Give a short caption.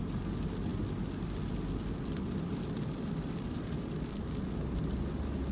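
A car driving: steady engine and road rumble.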